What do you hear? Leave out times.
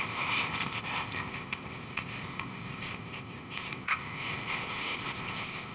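Soft scratchy rustling from a makeup brush and palette being handled.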